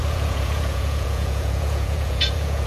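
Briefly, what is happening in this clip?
Diesel engine idling steadily.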